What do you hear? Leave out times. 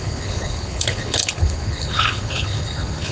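A steady high insect drone, with a few scattered sharp clicks and rustles.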